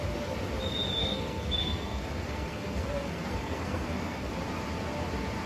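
Steady rushing of water from an artificial waterfall and fountain pools, even and unbroken. Two short high whistles sound between about a half and two seconds in.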